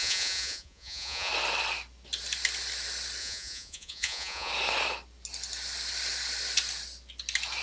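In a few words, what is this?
breathing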